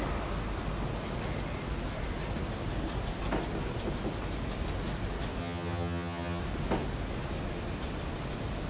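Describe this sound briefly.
Small plastic shaker of sprinkles being shaken over a cake: a handful of soft clicks over faint room tone, with a faint even ticking.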